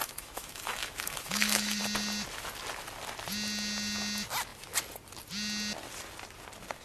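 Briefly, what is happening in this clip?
A zipper on a leather briefcase or document bag being pulled open in three buzzing strokes, the last one short, with light clicks and rustles from handling the bag.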